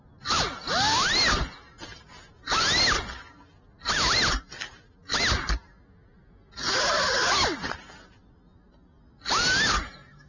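FPV quadcopter's brushless motors revving in six short bursts, each a whine that sweeps up and down in pitch, with quiet gaps between them.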